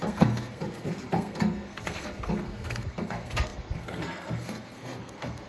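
A wooden stick knocking and scraping inside a small steel wood stove's firebox and raking through charcoal and ash: a run of sharp knocks and clatters, the loudest about half a second in. A low pitched sound comes and goes underneath.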